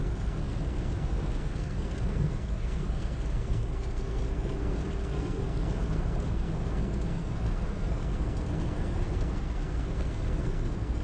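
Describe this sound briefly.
A Suzuki Eeco's 1.2-litre engine running while the van is driven, with steady road rumble. The engine tone shifts a little in pitch now and then but no sharp rev changes stand out.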